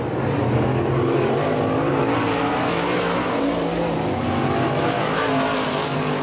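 Dirt-track race car engines running loud on the track, swelling and easing as cars go by, with a late model race car passing close near the end.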